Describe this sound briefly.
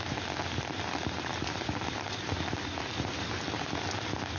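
Steady rain falling, a dense patter of drops on wet pavement.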